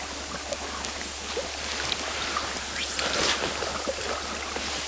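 Steady low hum and even hiss from the soundtrack of an old VHS tape recording, with faint river ambience underneath.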